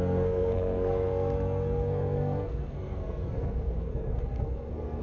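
The 2007 Corvette C6's 6.0-litre LS2 V8 running under way on track, heard from inside the cabin, with road noise beneath it. The steady engine tones fall away about two and a half seconds in, leaving a lower running sound.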